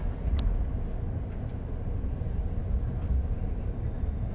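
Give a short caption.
Steady low rumble of a Korail passenger train carriage heard from inside as the train runs, with a few faint clicks and knocks.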